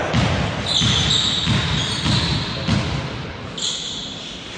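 A volleyball bounced on a hard gym floor five times in a steady rhythm, with sneaker squeaks on the court. A loud, sharp hit comes just before the end.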